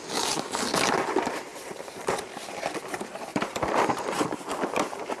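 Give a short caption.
Dry rigatoni and its cardboard box being handled and emptied into an Instant Pot's steel inner pot: scattered clicks and knocks and a crinkly stretch.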